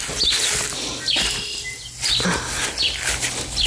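Footsteps swishing through short grass, a step every second or so, with faint bird chirps in the background.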